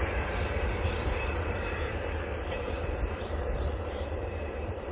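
Low, steady rumble of a diesel-hauled train receding into the distance, slowly fading.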